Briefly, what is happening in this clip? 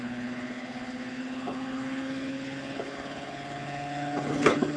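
Muller motor replication spinning under its own power as its Hall-effect-switched transistor pulses the coils: a steady hum made of several pitches that rise slowly as the rotor speeds up. A few sharp clicks sound over it.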